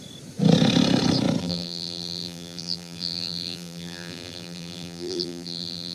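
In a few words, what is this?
tiger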